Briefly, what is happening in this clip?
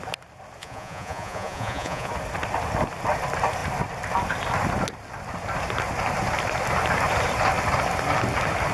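LMS Royal Scot class 46100, a three-cylinder 4-6-0 steam locomotive, working a passenger train past at speed.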